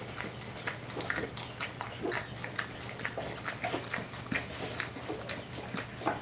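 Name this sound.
dog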